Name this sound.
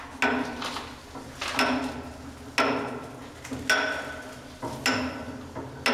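struck metal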